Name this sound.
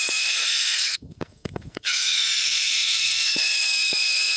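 chainsaw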